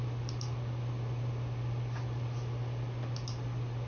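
Two quick double clicks, one about half a second in and one near the end, over a faint steady low hum.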